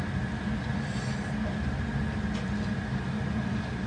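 A steady low background hum with no voice, level and unchanging throughout.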